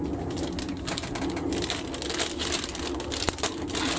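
Clear plastic kit bag crinkling and crackling in irregular rustles as it is handled with the plastic model sprues inside.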